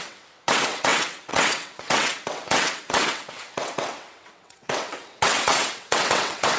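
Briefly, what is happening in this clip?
Rapid pistol fire in a practical shooting stage: about twenty sharp shots, many fired in quick pairs, each ringing off briefly.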